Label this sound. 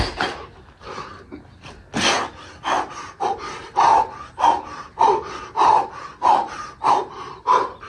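breathing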